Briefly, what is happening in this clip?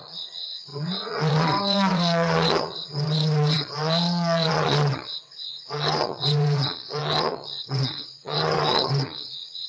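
Two male lions roaring in a full roaring bout.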